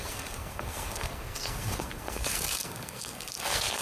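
Footsteps through grass with rustling and a few light clicks as someone walks up close; the rustling is loudest about halfway through and again near the end.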